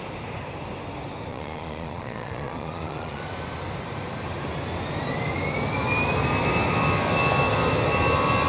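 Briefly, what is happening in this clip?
Airbus A320's twin CFM56 turbofan engines spooling up to take-off thrust.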